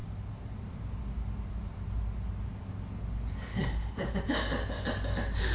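A woman laughing in short, broken pulses, starting about three and a half seconds in. Before that there is only a steady low hum.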